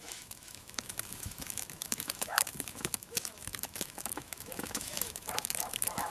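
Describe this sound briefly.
Metal snow shovel scraping along a snow-covered sidewalk and snow crunching as it is scooped and thrown onto a snow bank, in a run of irregular scrapes, with footsteps in the snow.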